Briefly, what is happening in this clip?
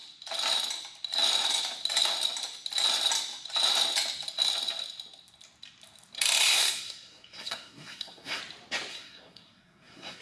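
Manual chain hoist lowering a heavy cast-iron lathe tailstock: runs of rapid ratcheting clicks as the chain is worked, with a thin high ring through each run, broken by a couple of short pauses.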